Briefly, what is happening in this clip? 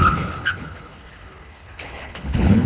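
Sports car engine revving up and back down.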